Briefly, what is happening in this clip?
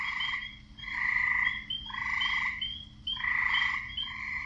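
Frogs calling in a wetland chorus.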